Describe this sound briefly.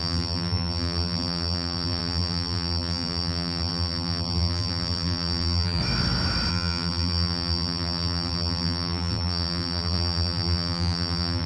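Crickets chirping in a steady, unbroken high-pitched chorus over a low background hum.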